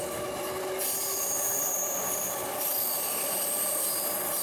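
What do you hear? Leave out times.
Yellow-striped Chuo-Sobu local electric commuter train running on its inverter-driven motors, with gliding electric motor tones and wheels running on the rails.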